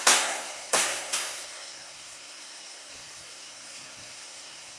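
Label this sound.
hammer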